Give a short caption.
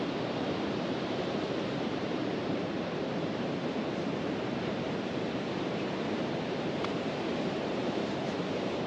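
Ocean surf breaking, a steady, even rush with no pauses.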